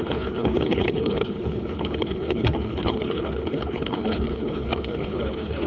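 Mountain bike riding along a dirt track: a steady noise of wind on the microphone and tyres on the ground, with scattered sharp clicks and rattles.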